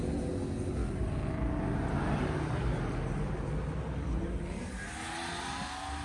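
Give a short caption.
Performance car engines revving and accelerating away, their pitch rising and falling.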